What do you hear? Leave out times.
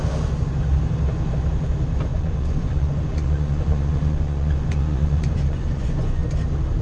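Inside the cab of a 2012 Kenworth W900L rolling down the road, its Cummins ISX inline-six diesel drones steadily under road and tyre noise.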